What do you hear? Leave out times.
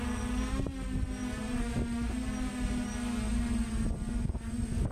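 DJI F550 hexacopter's six electric motors and propellers whining in flight, heard from the camera on the craft, the pitch sliding up and down as the throttle changes.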